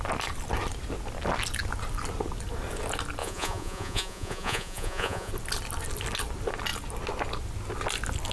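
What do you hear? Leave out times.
A person eating rice and curry by hand and chewing, a dense run of short wet mouth clicks.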